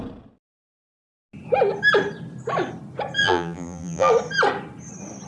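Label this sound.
lion and panda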